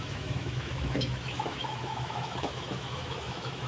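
Water poured into a hot wok of frying onions and green chillies to make the gravy, a faint steady hiss with a couple of light clicks.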